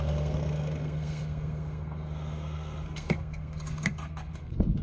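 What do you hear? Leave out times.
A steady low mechanical hum with a couple of small clicks.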